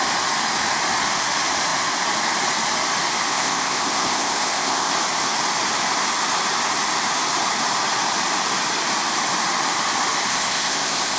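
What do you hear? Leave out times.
Safety valves of steam locomotive No. 1638, a GWR 1600 class pannier tank, blowing off: a steady, unbroken roar of escaping steam. The boiler has reached full working pressure.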